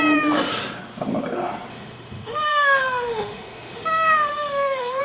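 Cat meowing in distress while restrained: a short meow at the start, then two long, drawn-out meows about two and a half and four seconds in, each sliding down in pitch.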